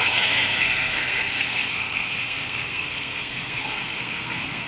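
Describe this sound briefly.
HO scale model freight train running past behind Atlas Dash 8-40CW diesel locomotives: a steady whir of the motors and wheels rolling on the track.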